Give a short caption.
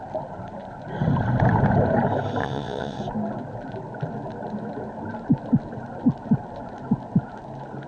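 Underwater recording of a scuba diver's regulator breathing.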